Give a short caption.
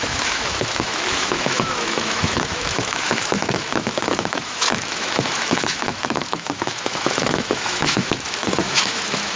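Steady rain falling, with heavy drops tapping sharply and irregularly on a nearby surface.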